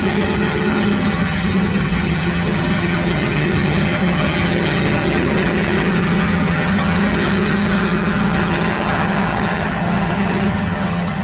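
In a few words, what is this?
vehicle motor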